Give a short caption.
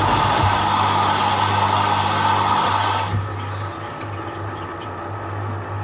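Hotpoint Liberator 1826 washing machine taking in water: a steady rush of water over a low hum.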